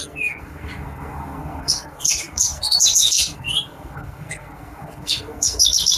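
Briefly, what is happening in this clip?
Branjangan apung (titimplik), a lark, singing.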